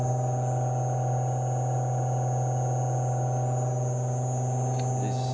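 Fisher Panda water-cooled brushless DC electric propulsion motor running on a test bench, giving a steady electric hum made of several unchanging tones, with no mechanical knocking. A brief hiss comes near the end.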